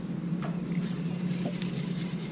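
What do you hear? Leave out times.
Bass boat's electric trolling motor humming steadily, with scattered light clicks and rustles from a fishing rod and reel being cast and worked.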